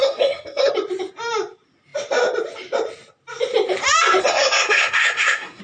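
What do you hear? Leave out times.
Laughter in a series of bursts.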